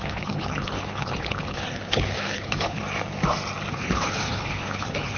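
Minced meat and onions bubbling and sizzling in hot fat in a pan while a wooden spoon stirs them, with several light knocks of the spoon against the pan.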